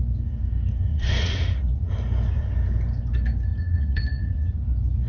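Steady low hum of room tone, with a brief hiss about a second in and a few faint clicks toward the middle.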